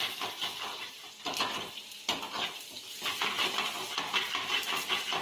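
Steel ladle scraping and clinking quickly against a steel frying pan as vegetables are stir-fried, with sizzling underneath.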